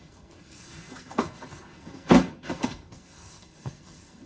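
Large cardboard air fryer box being handled and turned on a countertop: a few dull knocks and bumps, the loudest a little past halfway through, with cardboard scraping between them.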